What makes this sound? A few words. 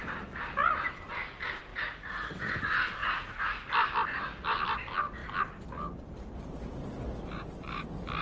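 raven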